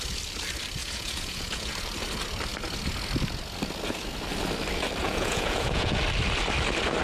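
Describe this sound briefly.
Mountain bike riding along snowy, muddy singletrack.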